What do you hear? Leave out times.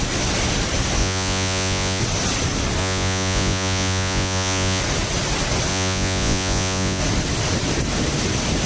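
Steady rushing noise from a moving vehicle on a waterlogged road: water and wind buffeting the microphone over a low engine hum.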